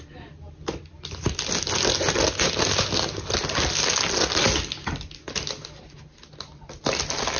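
Plastic bubble mailer crinkling and tearing as it is pulled open and handled, in two spells of rustling with a quieter pause about four and a half seconds in.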